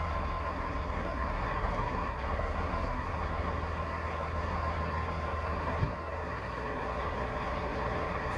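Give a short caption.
First Great Western Class 165 diesel multiple unit idling with a steady low hum and a high whine.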